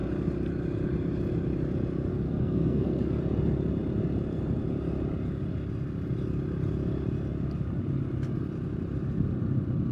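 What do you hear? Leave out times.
Road vehicle engine running steadily while driving, under constant wind and tyre noise.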